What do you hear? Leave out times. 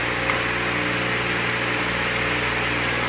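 A steady fan-like hum and hiss.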